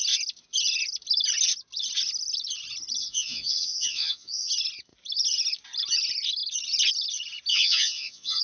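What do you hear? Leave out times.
Budgerigar chicks begging while their mother feeds them: a dense, almost continuous run of rapid, high chirps with only brief pauses.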